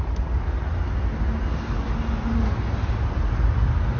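Steady outdoor traffic noise with a low rumble, with a faint brief hum about one and a half seconds in.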